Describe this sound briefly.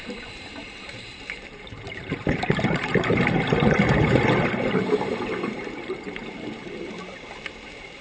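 Scuba regulator exhaust bubbles heard underwater.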